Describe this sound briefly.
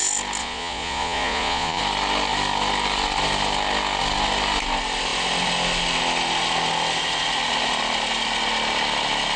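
Homemade mini wood lathe running, its wooden blank spinning at about 2400 rpm.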